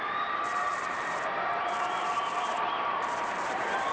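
Basketball crowd in a gym cheering and shouting steadily, a continuous loud din of many voices.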